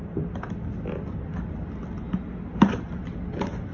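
A white cardboard box being opened by hand: scattered clicks, taps and creaks of the card flaps and lid, the loudest a little under three seconds in.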